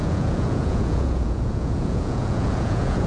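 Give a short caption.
Steady rush of airflow over a microphone on the tail of a Piper Cherokee, with the light plane's engine and propeller running underneath.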